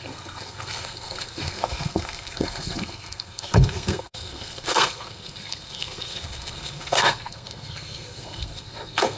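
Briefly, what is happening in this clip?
A hand digging tool chopping into clay soil: about eight sharp strikes at irregular intervals.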